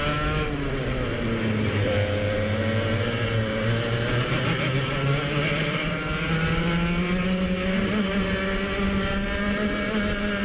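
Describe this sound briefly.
Club100 115cc TKM two-stroke kart engine running at racing revs, heard onboard.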